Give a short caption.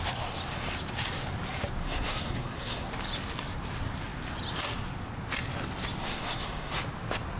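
Footsteps on grass: irregular rustling, crunching steps over faint outdoor ambience.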